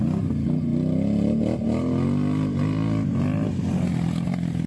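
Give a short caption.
Racing quad bike (ATV) engines revving hard, the pitch repeatedly rising and falling as the riders accelerate, back off and pass.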